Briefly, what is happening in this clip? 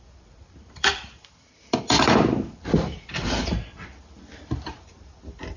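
Hand tools knocking and clattering on a wooden workbench as they are set down and picked up, with a few small clicks.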